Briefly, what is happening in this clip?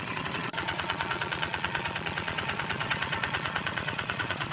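Kubota walking tractor's single-cylinder diesel engine running steadily under load while pulling a disc plough through dry soil.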